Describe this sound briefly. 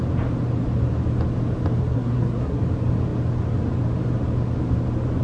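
Steady low mechanical hum over an even hiss, with a few faint clicks.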